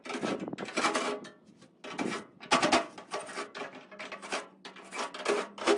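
Sheet-metal floor pan being worked out of an early Ford Bronco body: metal scraping and rattling in three irregular bursts.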